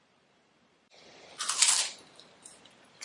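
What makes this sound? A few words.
chip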